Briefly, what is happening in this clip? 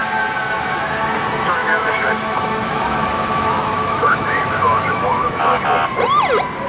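Emergency vehicle sirens, several overlapping.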